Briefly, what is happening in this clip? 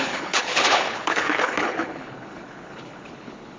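Skateboard wheels rolling over pavement, broken again and again by sharp clacks and slaps of the board popping, landing and hitting the ground.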